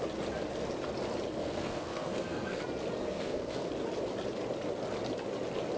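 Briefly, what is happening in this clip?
Steady splashing and bubbling of circulating, aerated water in tanks of live seafood.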